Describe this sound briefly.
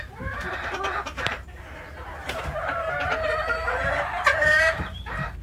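A flock of brown Leghorn chickens calling and clucking, with roosters crowing.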